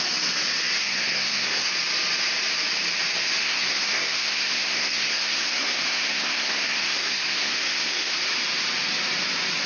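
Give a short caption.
Beach stroke sander running.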